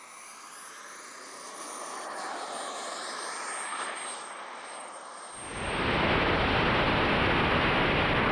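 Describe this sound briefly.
Radio-controlled model jet running with a steady high whine. Its sound swells as it flies past.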